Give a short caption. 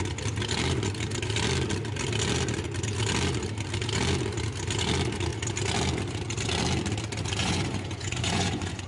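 Big-engined drag race cars running loud.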